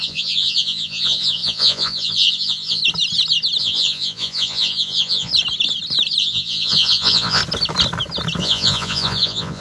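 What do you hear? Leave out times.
A brood of young chicks peeping continuously, many high thin peeps overlapping into a steady chorus.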